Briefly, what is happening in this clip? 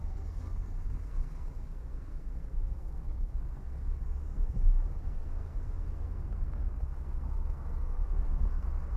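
Steady low rumble of a car's engine and road noise heard from inside the moving car's cabin, with no voices.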